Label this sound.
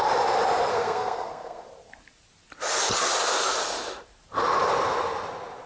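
breathing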